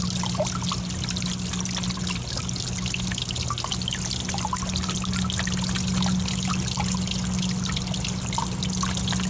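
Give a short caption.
Water trickling steadily over flat stones into a shallow pebble-bottomed garden pond, with many small splashes and a low steady hum underneath.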